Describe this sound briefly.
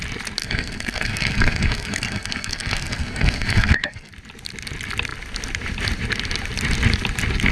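Skis sliding and scraping over snow on a downhill run, with wind rumbling across the action camera's microphone.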